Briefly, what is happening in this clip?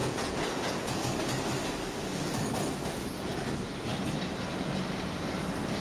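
New York City Subway R-62 train on the 3 line pulling out of the station, its steel wheels clacking rapidly over rail joints.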